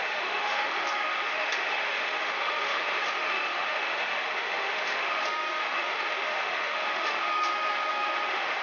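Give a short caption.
Metal shaper at work cutting steel: a steady mechanical drone of the drive and gearing with a constant whine, and scattered light ticks.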